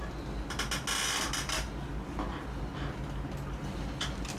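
Handling noises: a few sharp clicks, then a brief crinkly rustle of a plastic carrier bag about a second in, followed by scattered small clicks and creaks over a low steady hum.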